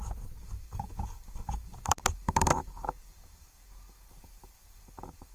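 Low rumble of wind buffeting an outdoor microphone, with a run of knocks and rustles from the camera being handled. The knocks are loudest about two to three seconds in, then give way to the steady rumble with a few faint ticks.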